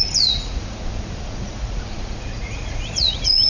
Quézac, France - Peaceful morning
After an horrible night, attacked by a dog, here is a peaceful morning in the forest, sun is awakening.